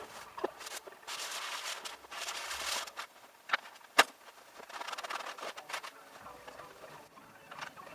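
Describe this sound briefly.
Hands and a cloth rubbing and dabbing paint on a stretched canvas: faint scuffing in several bursts.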